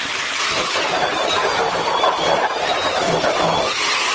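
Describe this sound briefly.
Angle grinder running against a sheet-metal car body panel, stripping off the transport primer: a steady grinding hiss with a faint, high, wavering motor whine that starts abruptly.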